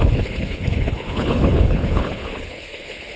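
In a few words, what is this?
wind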